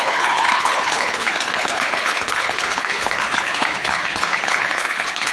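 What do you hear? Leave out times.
Audience applauding.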